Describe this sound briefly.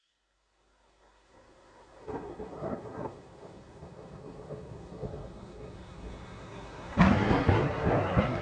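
Thunderstorm.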